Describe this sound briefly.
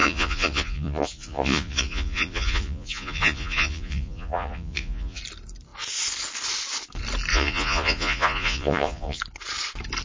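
Close-miked wet chewing of a mouthful of sauce-coated black bean instant noodles (jjajang ramen), with sticky mouth smacks and clicks, and a couple of short hissy stretches of slurping.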